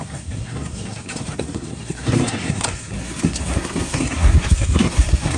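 Cattle pulling a hand-guided plough through soil: irregular thuds and crunches of hooves, footsteps and turned earth, growing louder in the second half.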